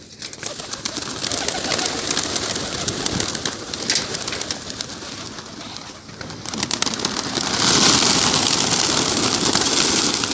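A large flock of domestic Gola pigeons on the ground, cooing amid a steady rustle of wings and feet, swelling into a loud rush of flapping wings about seven and a half seconds in as many birds beat their wings at once.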